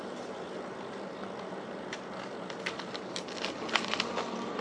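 Bicycle riding along a trail: a steady rush of tyre and wind noise with scattered clicks and crackles, most of them in the second half.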